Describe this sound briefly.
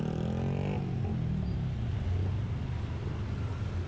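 Motorcycle engine running while riding in city traffic.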